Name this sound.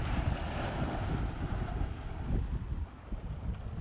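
waves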